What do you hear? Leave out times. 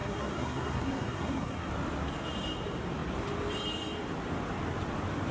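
Steady street traffic noise with a low rumble.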